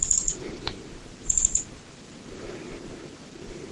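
Computer mouse double-clicking: two quick bursts of clicks about a second apart, with a single click between them.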